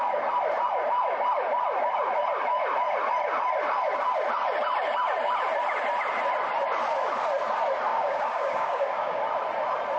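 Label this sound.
siren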